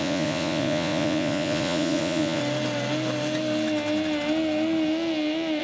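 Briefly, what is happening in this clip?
Ford 8000 pulling tractor's diesel engine running flat out under the load of a weighted sled, a loud steady note held at one pitch.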